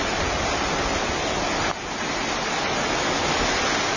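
Steady rushing noise of a swollen, flooded river in spate, with a brief dip about two seconds in.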